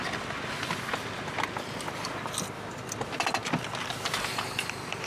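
Clicks and rattles inside a parked car as a passenger climbs out, with a quick run of four sharp, ringing clicks about halfway through and another short burst near the end.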